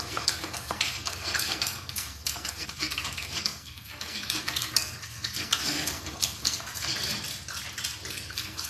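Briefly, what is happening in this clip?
Young pig eating pellet feed, chewing in a run of quick, irregular clicks.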